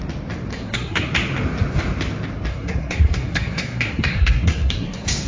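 Light, irregular clicks and taps, about three a second, from a metal acne extraction tool being worked over the skin, over a low steady room rumble.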